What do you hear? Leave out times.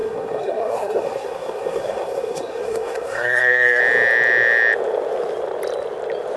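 A dense, continuous chorus of frogs calling at a spring spawning pond.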